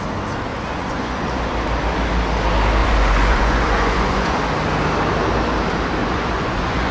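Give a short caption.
City street traffic noise.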